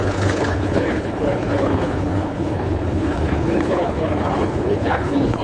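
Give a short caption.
City bus interior: the engine drones steadily, swelling and easing several times, under indistinct passenger voices.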